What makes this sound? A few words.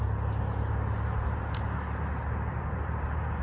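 outdoor ambience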